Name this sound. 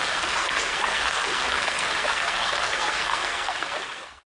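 stream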